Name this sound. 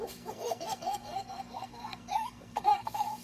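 child voice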